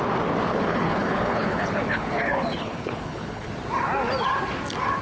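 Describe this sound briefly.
A car passing by on the street.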